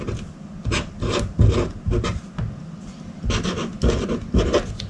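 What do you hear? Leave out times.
Black felt-tip marker pen writing on a sheet of paper.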